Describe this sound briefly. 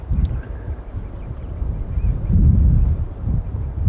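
Wind buffeting the microphone.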